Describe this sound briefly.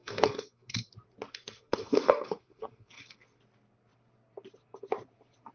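Hands tearing and crinkling the plastic wrap off a trading-card box and handling the cardboard: irregular scratchy rustles and tears.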